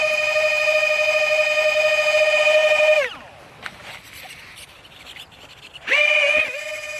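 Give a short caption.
The four small electric ducted fans of a toy RC Boeing 747 whining at full throttle: a steady high whine with overtones that is the model trying to take off from grass and failing.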